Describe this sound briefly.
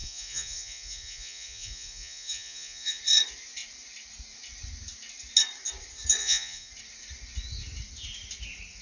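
A handful of light, spaced-out clinks of a metal utensil against a stainless steel saucepan as aluminium bread machine paddles are fished out of hot sealing water, over a low rumble.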